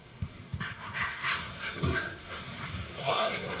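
Congregation laughing faintly, with a few soft low thuds of footsteps, building toward the end as a man's voice comes back in.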